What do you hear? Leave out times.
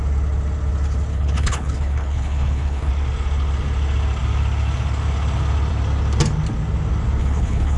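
Heavy tow truck's diesel engine idling with a steady low hum.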